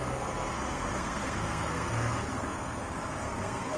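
Steady road-traffic noise with a low engine hum.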